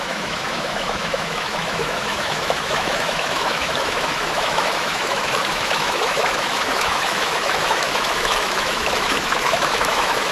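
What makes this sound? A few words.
stream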